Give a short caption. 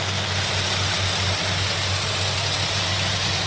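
Kubota rice combine harvesters running while harvesting.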